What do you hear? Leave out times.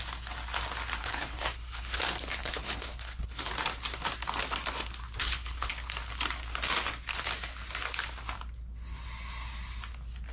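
Clear plastic kit bag crinkling and rustling as it is cut open with scissors and the paper decal sheets inside are pulled out and handled.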